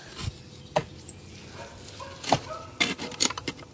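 A few scattered clicks and light knocks as the black corrugated plastic drain pipe is handled and the reciprocating saw is set against it: one about a second in, then a small cluster near the end.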